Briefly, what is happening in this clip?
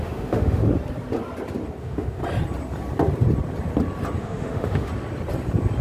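Outdoor construction-site background noise with scattered knocks and clicks.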